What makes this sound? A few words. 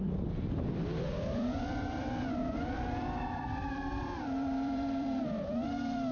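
drone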